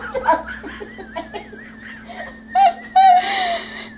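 People laughing at the dogs, with high-pitched squealing laughs breaking out loudly about three seconds in.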